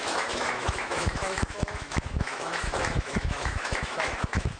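Audience applauding: a dense patter of hand claps that thins out into more separate claps toward the end.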